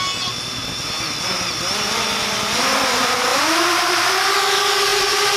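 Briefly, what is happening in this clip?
Brushless motors of an FPV racing quadcopter spinning its propellers as a high-pitched whine.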